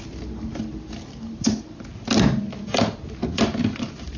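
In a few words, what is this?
slime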